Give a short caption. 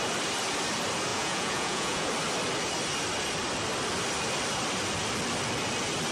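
F-35B's Pratt & Whitney F135 jet engine and lift fan roaring at full hover power during a vertical landing.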